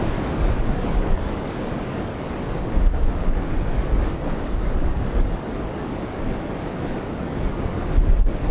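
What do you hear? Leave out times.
Surf breaking and washing over a rocky reef as a steady rushing noise, with gusts of wind buffeting the microphone in low rumbles that come and go.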